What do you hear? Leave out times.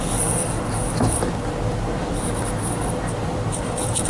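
A tight-fitting cardboard box lid being worked open by hand: faint rubbing and scraping of card on card.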